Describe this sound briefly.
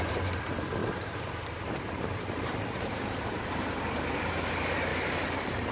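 City street traffic from a moving vehicle.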